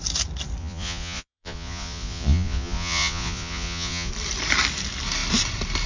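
Close-miked eating: big bites into a soft cheeseburger and wet chewing, with clicky mouth noises. There is a brief break in the sound about one and a half seconds in.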